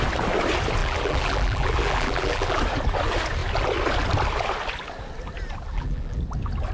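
Water splashing and sloshing as a large jack crevalle is held by the mouth and walked through shallow water to revive it, pushing water over its gills before release. The splashing is busiest for about five seconds, then eases as the fish swims off.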